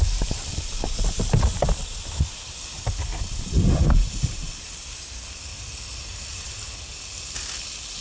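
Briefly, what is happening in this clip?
Mushroom pieces sizzling in butter in a pan over a small fire.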